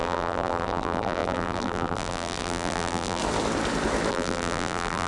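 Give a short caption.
Dry brush and grass burning at close range: the steady, crackling rush of a wind-driven flame front, with a low engine drone underneath.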